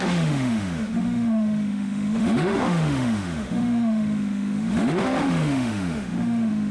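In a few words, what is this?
car exhaust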